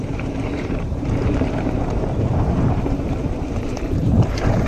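Mountain bike rolling fast over a dry dirt trail: a steady rumble of tyres on loose dirt and gravel with wind on the camera microphone, and a few short rattles of the bike over bumps near the end.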